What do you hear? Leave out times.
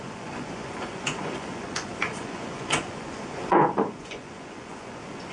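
Knocks and clicks of a laptop being handled and set up on a wooden desk.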